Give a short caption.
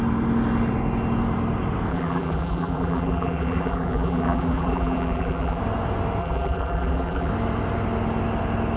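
Heavy truck's diesel engine running steadily while pulling a loaded container trailer.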